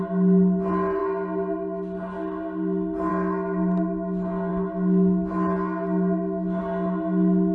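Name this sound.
church bell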